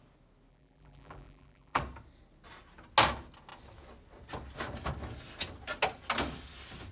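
Glass refrigerator shelves being lifted out of their plastic frame: sharp knocks and clinks of glass against plastic, with a spell of scraping and sliding in the middle. The loudest knock comes about three seconds in.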